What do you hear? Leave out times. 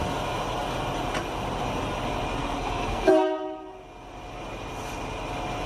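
Irish Rail 22000 Class diesel multiple unit standing with its engines humming.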